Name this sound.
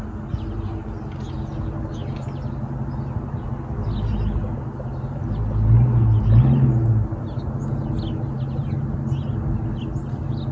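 car engine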